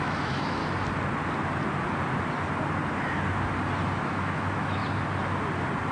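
Steady outdoor background noise: a constant low hum under an even hiss, with a few faint short high chirps.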